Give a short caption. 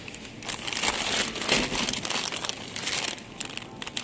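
Clear plastic bag of frozen strawberries crinkling and rustling as it is handled, in uneven surges.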